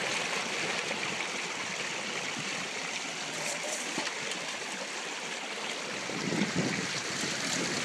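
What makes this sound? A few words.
stream water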